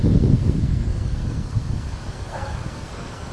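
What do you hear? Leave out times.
Wind gusting across the microphone outdoors, in three rough, rumbling bursts over a steady background rush.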